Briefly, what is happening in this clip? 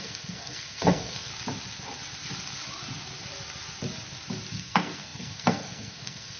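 Shredded cabbage and grated carrot sizzling in oil in a nonstick pan on high flame, stirred with a wooden spatula that knocks lightly against the pan several times.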